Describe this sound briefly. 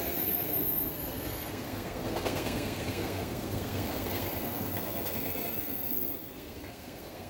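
Autorack freight cars rolling past on steel rails, a steady wheel rumble with occasional clacks over rail joints.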